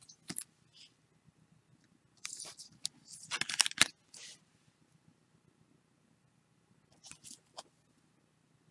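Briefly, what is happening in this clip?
Baseball cards being handled and slid against one another, making faint scattered rustles and clicks.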